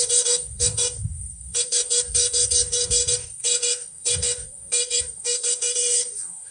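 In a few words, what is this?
electrofishing device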